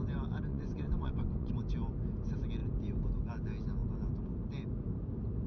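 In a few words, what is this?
car interior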